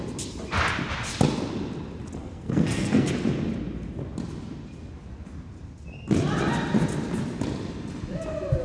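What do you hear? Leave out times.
Tennis rally on an indoor hard court.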